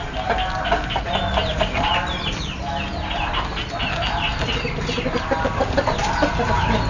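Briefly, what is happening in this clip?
Chickens clucking, with many short high chirps running on through, over a steady low rumble.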